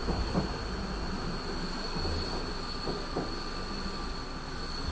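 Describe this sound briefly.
Running noise of a moving passenger train heard from inside the carriage: a steady rumble with irregular knocks from the wheels over rail joints and points, and a thin steady high whine over it.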